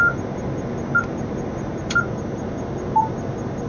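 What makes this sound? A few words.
radio transceiver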